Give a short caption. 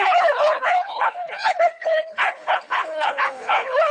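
Siberian huskies vocalizing in a run of short, wavering, yodel-like yips and whines, one call after another.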